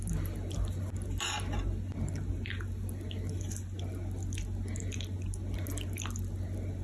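Fork and spoon twirling saucy spaghetti in a skillet: faint wet squelches and a few light clicks of the utensils, with one sharper click about one and a half seconds in.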